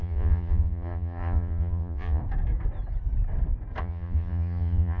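Steady low rumble of wind and water on the microphone aboard a small aluminum boat, with scattered sharp knocks and clicks from gear being handled in the hull, the loudest about three and a half seconds in.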